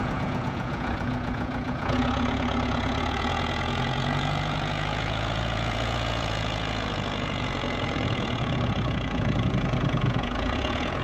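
Tractor engine running steadily, its note shifting a little in pitch and strength, with a short sharp sound near the end.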